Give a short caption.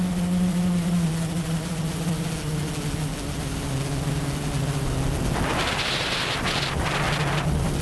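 Blade 350 QX quadcopter's brushless motors and propellers buzzing in flight, the pitch dropping and rising several times. Heard from the GoPro on board.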